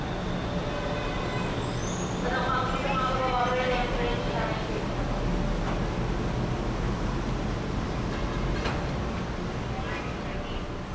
Soundscapes > Urban
250806 102402 PH Travelling in LRT through Manila
Traveling in lRT (light rail transit) through Manila (binaural, please use headset for 3D effects). I made this binaural recording while travelling in LRT (light rail transit) through Manila (Philippines), from Redemptorist – Aseana station to Carriedo station. First, one can hear the train ariving, then, while i'm inside, passengers chatting, the train doors opening and closing, the buzzer when the doors close, voices announcements, and more. At the end of the file, I exit from the train, and while I’m walking, one can hear the atmosphere of the train station, and a police siren in the street. Recorded in August 2025 with a Zoom H5studio and Ohrwurm 3D binaural microphones. Fade in/out and high pass filter at 60Hz -6dB/oct applied in Audacity. (If you want to use this sound as a mono audio file, you may have to delete one channel to avoid phase issues).
ambience, atmosphere, binaural, buzzer, children, doors, field-recording, horn, kids, LRT, Manila, men, noise, noisy, passengers, people, Philippines, police-siren, soundscape, train, voices, women